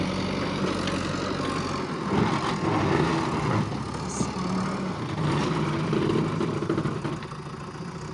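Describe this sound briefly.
JCB 3DX backhoe loader's diesel engine running under load, its pitch and loudness rising and falling as it works.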